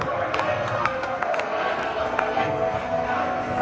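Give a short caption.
Open-field sound at a cricket match with wind noise on the microphone.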